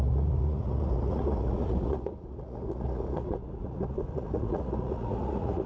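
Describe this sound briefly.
Skateboard wheels rolling over a concrete sidewalk: a continuous rumble broken by frequent clicks as the wheels cross cracks and joints.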